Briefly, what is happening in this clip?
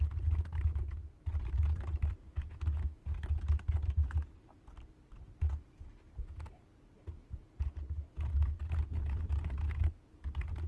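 Typing on a computer keyboard in quick bursts of keystrokes.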